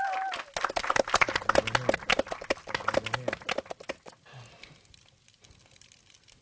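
A small audience clapping with sharp, uneven claps for about three seconds, dying away about four seconds in.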